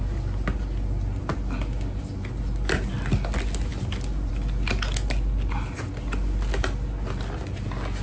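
Scattered clicks, taps and rustles of a cardboard retail box being opened by hand: its seal broken, a paper insert pulled out and the inner package slid free. The sharpest click comes about three seconds in, over a steady low hum.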